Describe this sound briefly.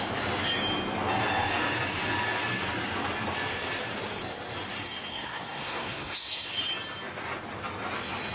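Freight covered hopper cars rolling slowly along street-running track, their steel wheels squealing shrilly against the rail, with a few knocks from the wheels and couplers.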